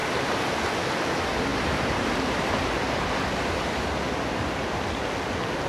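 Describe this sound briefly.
Steady rush of churned water and wind from a jet ski running through spray.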